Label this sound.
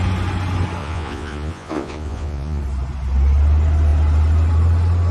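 traffic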